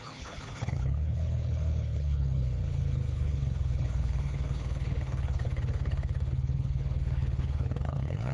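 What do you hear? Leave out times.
Nissan Note with an Impul aftermarket exhaust, heard at the tailpipe.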